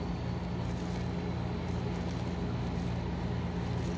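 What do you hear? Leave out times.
Steady hum of an ice cream roll machine's refrigerated cold plate running.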